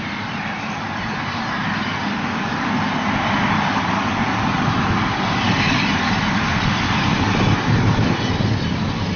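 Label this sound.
steam locomotive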